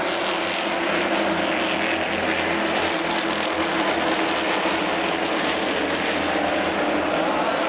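A pack of late model stock cars' V8 engines running at full racing speed, a loud, steady, unbroken engine sound from the whole field at once.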